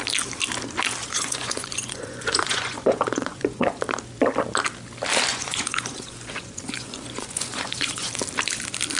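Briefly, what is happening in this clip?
A person biting into and chewing crispy garlic fried chicken, the coating giving a rapid, irregular stream of sharp crunches.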